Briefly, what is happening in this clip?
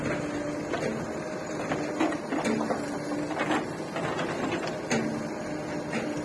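Diesel engines of Mahindra farm tractors and a backhoe loader running.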